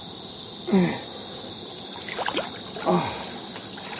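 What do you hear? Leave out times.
Steady high-pitched insect chorus.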